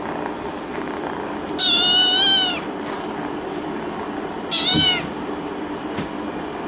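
Tortoiseshell kitten meowing twice: a meow about a second long one and a half seconds in, then a shorter one about four and a half seconds in.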